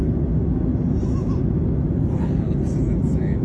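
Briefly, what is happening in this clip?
Steady low roar of airliner cabin noise, the jet engines and airflow heard from inside the passenger cabin.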